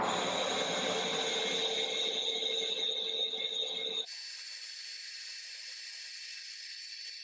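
Metal lathe taking a facing cut across a chuck back plate: a steady cutting hiss with a few steady tones over the running machine. About four and a half seconds in it changes abruptly to a quieter, thinner, high-pitched hiss.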